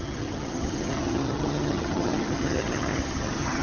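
A motor vehicle's engine passing close by in the street: a steady drone that swells slightly and drowns out the conversation.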